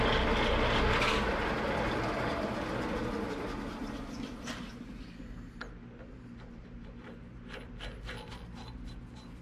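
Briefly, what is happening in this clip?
Metal lathe running steadily.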